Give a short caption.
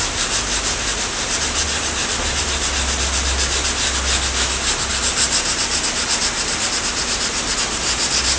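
Coloured pencil shading on paper in rapid back-and-forth strokes, a faint dry scratching.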